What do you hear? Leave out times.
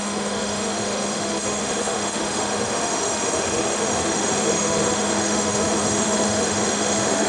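Steady mechanical running noise, like a workshop machine or blower.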